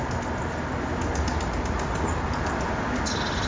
Sound effects > Natural elements and explosions
Birds, Cars, Road Atmos
Recording from a window with birds calling and cars passing by in the distance.